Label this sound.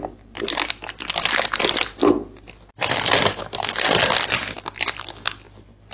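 plastic bag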